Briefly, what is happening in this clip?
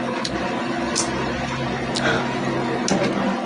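Drinking from a plastic sports-drink bottle and handling it: a handful of faint, sharp clicks at irregular intervals, over a steady low hum.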